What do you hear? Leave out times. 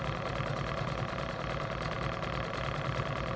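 Brother PQ1500SL straight-stitch sewing machine stitching through a quilt sandwich during free-motion quilting.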